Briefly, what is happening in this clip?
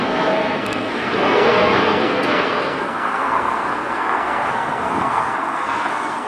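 Jet engines of an Airbus A320 airliner rolling on the runway and taxiing after landing.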